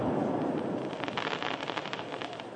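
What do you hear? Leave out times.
Aerial fireworks display.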